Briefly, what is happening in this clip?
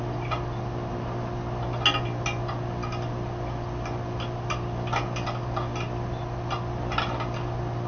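Wrench turning out a sheared bolt that has been tack-welded for grip, with irregular sharp metal clicks and ticks in small clusters, over a steady low hum.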